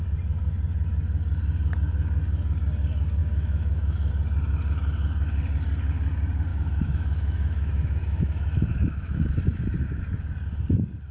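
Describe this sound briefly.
Two GE TE33AC diesel-electric locomotives running with their V12 diesel engines giving a steady low rumble with a fast even throb as they haul a train slowly forward.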